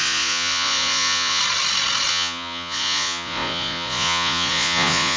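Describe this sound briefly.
A steady, loud hiss from a metalworking tool, stopping briefly and starting again several times.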